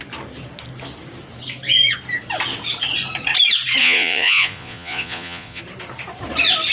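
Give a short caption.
Parakeets calling in spells of rapid, high squawking chatter.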